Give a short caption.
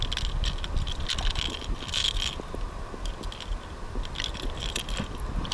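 Shallow surf sloshing around a wading angler, with scattered small clicks and scrapes as a speckled trout is handled and unhooked from a plug.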